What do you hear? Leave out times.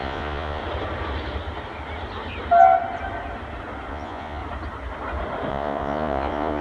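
Electric train horn.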